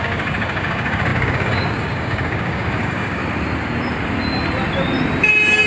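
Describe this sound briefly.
Road traffic noise from motorbikes and cars driving through floodwater.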